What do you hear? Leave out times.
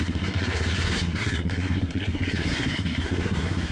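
Pit Gang 140XD pitbike's single-cylinder four-stroke engine revving up and down while riding through deep snow.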